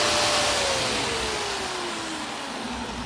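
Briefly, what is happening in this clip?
Corded electric drill and jigsaw running together off a portable power station.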